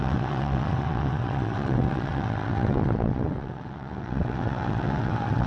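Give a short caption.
Hand tractor's engine running steadily under load as the rig travels, heard close up from aboard.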